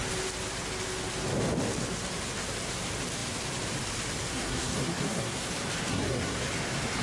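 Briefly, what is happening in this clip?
Heavy rain pouring down in a steady hiss.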